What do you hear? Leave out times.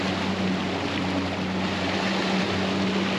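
Small fishing boat's petrol engine running steadily under way, with water rushing along the hull.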